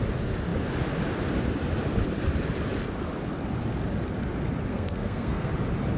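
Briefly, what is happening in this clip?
Ocean surf breaking and washing over rocks below, with wind buffeting the microphone. The wash rises and falls in surges.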